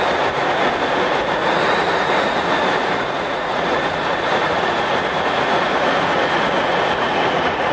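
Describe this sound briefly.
Steady rushing airflow noise of a glider in flight, heard from a camera on the aircraft.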